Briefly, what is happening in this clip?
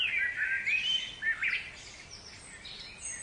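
Birds chirping and twittering, many short high quick notes overlapping almost without pause.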